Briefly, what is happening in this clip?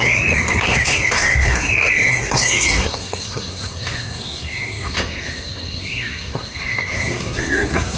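Birds chirping over and over, with scattered knocks and a low rumble of outdoor ambience.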